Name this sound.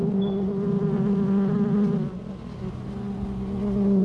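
honeybees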